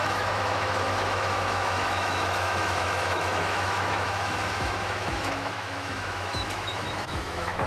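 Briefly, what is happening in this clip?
Diesel engine of a crawler bulldozer running steadily with a low drone as it pushes dirt.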